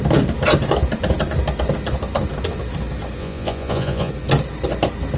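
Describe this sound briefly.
Screwdriver backing the screws out of a Siemens 3TB41 relay's plastic housing: irregular small clicks and taps of the bit, the screws and the plastic case on a wooden bench.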